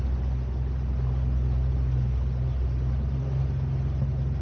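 Small electric tour boat under way: a steady low hum with an even hiss above it, unchanging throughout.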